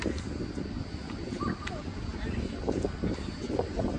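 Steady low rumble of wind on a phone microphone, with faint distant voices.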